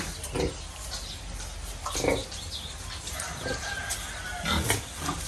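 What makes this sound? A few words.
pig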